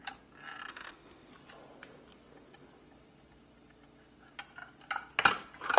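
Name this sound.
measuring spoons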